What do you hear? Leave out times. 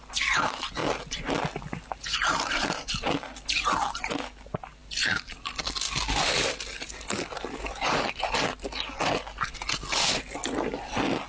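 Biting and chewing a block of frozen ice dipped in passion fruit juice.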